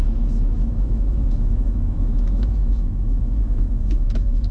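Steady low rumble of road and engine noise inside the cabin of a moving Mercedes-Benz car.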